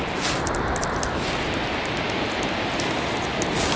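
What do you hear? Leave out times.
Steady rush of surf breaking along an open beach, with wind on the microphone and a fine crackle of high ticks.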